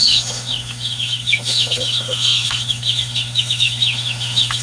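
A brood of Dorking chicks peeping, many short high cheeps overlapping in a rapid, continuous chorus over a steady low hum, with a single sharp click about halfway through.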